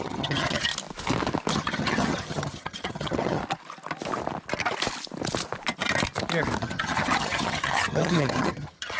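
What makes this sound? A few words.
ice chisel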